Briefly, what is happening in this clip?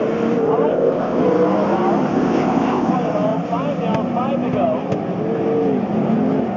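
Several winged sprint cars' V8 engines running at low revs, the pitch wavering up and down as the throttles are blipped.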